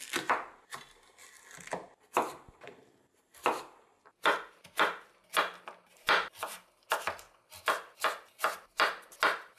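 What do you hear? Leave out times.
Chef's knife chopping through a Korean radish on a wooden cutting board.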